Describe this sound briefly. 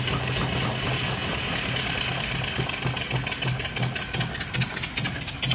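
Steam hissing as the supply valve is opened to a 3-inch-bore, 4-inch-stroke steam engine fed from a coal-fired boiler.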